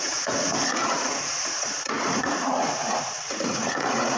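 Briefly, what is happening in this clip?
Chicken pieces sizzling in oil and masala in an aluminium pot, with a steady frying hiss. A steel ladle stirs them, clicking and scraping against the pot.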